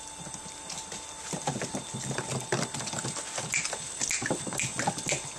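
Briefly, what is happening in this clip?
Italian Greyhound puppies scuffling and mouthing each other on a rug.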